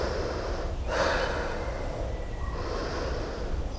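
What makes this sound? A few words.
breathing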